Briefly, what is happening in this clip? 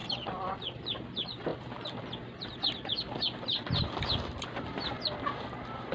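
Chickens clucking.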